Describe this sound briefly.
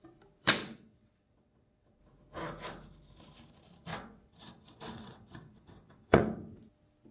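Workshop handling sounds from a thin stainless steel sheet and a hand-lever metal shear on a wooden workbench. There is a long scraping slide, sharp metallic knocks, and a run of rasping clacks as the sheet is fed into the shear's blades.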